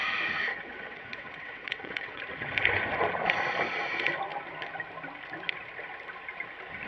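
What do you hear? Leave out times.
Scuba diver breathing through a regulator underwater.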